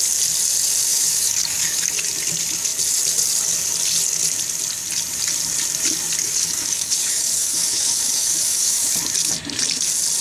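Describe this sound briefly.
Kitchen faucet running into a stainless steel sink as hands are rinsed under the stream, the splashing shifting as the hands move.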